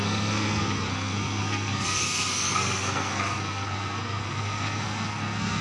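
Heavily loaded multi-axle goods truck's diesel engine running with a steady low drone as it passes close by. About two seconds in there is a second-long hiss of air, like the truck's air brakes releasing.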